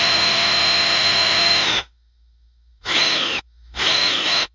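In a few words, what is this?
electric drill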